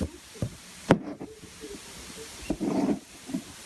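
A few irregular knocks and bumps at a pet rabbit's wire cage, the sharpest about a second in, with a short rustle about three seconds in.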